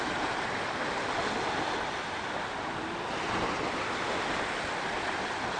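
Small sea waves breaking and washing on the beach, a steady rushing hiss.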